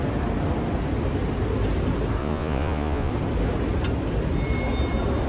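Steady low rumble of a large indoor shopping mall's background noise, with a few faint clicks. Brief thin high tones sound about four and a half seconds in.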